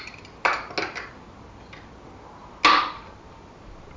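Locking C-clamp pliers knocking and clicking against a metal bracket as they are fitted: several small clinks and clacks in the first second, then one loud, sharp metallic snap with a short ring about three seconds in.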